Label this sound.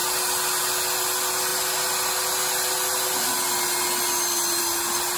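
drill press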